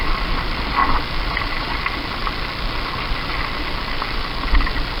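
Canyon mountain bike rolling over a leaf-covered dirt trail: a low, steady rumble of tyres on leaves and ground, with small ticks and rattles from the bike. There is one louder thump about four seconds in as the bike jolts over rough ground.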